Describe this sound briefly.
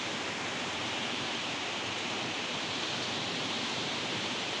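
Steady rainfall, a dense, even hiss.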